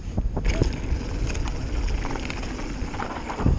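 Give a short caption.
Mountain bike descending fast on a dirt trail, with wind buffeting the camera microphone and repeated knocks and rattles from the bike over bumps.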